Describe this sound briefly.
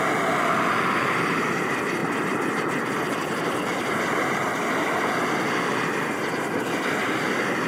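Propane garden torch burner running with a steady rush of flame while charring wood boards.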